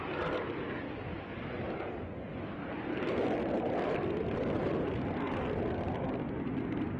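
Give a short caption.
Dassault Rafale's twin M88 turbofan jet engines as the fighter climbs away after take-off.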